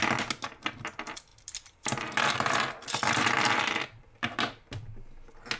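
Plastic Rubik's cube pieces clicking as the cube is pulled apart by hand, then a clatter of loose pieces spilling and rattling onto the table for about two seconds, with a few single clicks near the end.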